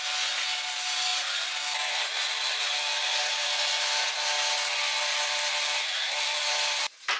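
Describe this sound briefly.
Power tools working wood in turn.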